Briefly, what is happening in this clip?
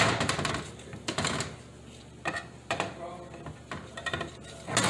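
Metal parts of a 4T40E automatic transmission clinking and clattering as they are handled and pulled apart by hand on a workbench: irregular knocks and clanks of small steel and aluminium pieces, some ringing briefly.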